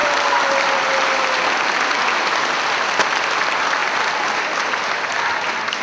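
Theatre audience applauding steadily for a ballet curtain call, a dense continuous patter of many hands clapping.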